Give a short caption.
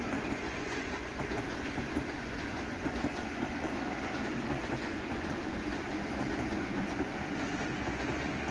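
Pakistan Railways passenger coaches of a departing express rolling past at low speed, wheels running on the rails.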